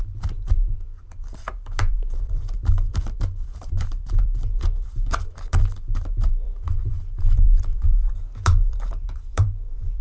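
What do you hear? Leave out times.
Tarot cards being shuffled and handled: a string of irregular sharp papery clicks and flicks, with dull low thumps among them.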